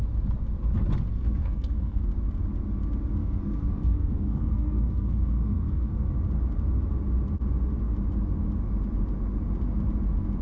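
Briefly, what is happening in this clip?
Car being driven: a steady low rumble of engine and tyres on the road.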